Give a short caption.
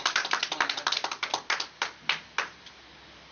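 A small group clapping hands.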